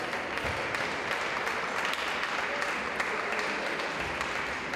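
Spectators applauding a won point in a table tennis match, a dense clapping that drops away near the end.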